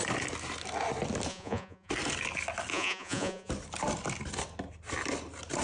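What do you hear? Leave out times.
Cardboard box and its inserts rustling, scraping and knocking as they are handled during unpacking.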